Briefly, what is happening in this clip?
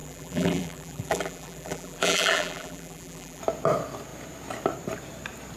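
Metal spoon knocking and scraping against a plate as food is pushed around on it: about a dozen separate clinks and short scrapes at irregular intervals, some with a brief ring.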